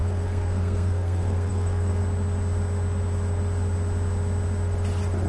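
Steady low electrical hum with a faint thin whine above it. About four and a half seconds in there is a brief rustle and a small knock as a paper map is lowered.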